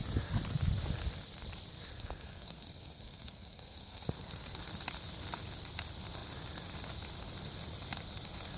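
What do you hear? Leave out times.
Open wood fire of pine brush, pallet boards and split logs burning, with faint crackling and hiss.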